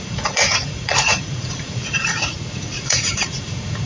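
A few faint, sharp plastic clicks as a small battery flashlight is handled and its parts fitted together: one about half a second in, two more just after a second, and another near three seconds.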